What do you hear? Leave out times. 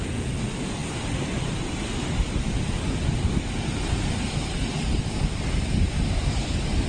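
Steady rushing roar of Basaseachi Falls, a high waterfall plunging into its canyon, mixed with wind buffeting the microphone.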